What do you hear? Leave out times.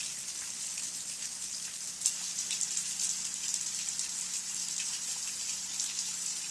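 Steady rain falling in a night thunderstorm, a dense hiss full of tiny individual drop ticks.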